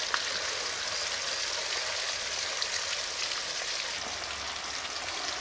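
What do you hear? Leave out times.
Fish frying in hot oil in a steel wok, a dense sizzle loudest as the fish goes into the oil.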